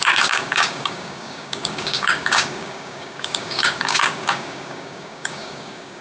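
Computer mouse and keyboard clicking in several quick clusters, with a faint steady room hum underneath.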